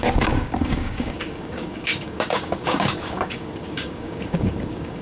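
Packaged spark plug wires and their box being handled by hand: a quick run of crinkles and sharp clicks that thins out after about three and a half seconds into a few faint ticks.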